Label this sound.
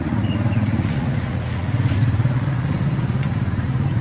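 engine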